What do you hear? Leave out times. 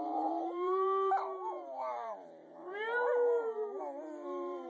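Small shaggy terrier-type dog howling, a long run of drawn-out howls.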